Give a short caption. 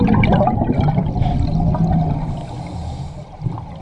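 Scuba regulator breathing heard underwater.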